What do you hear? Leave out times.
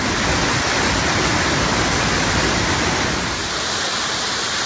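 Waterfall cascading over rock into a pool: a steady rush of falling water.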